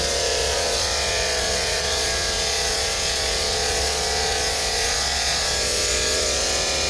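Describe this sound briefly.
Electric dog-grooming clippers running steadily as they trim the coat.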